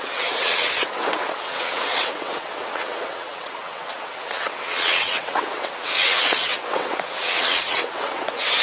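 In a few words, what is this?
scraping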